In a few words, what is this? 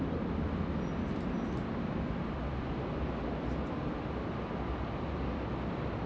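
jet engine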